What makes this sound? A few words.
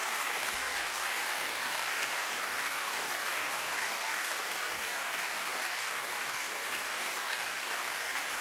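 audience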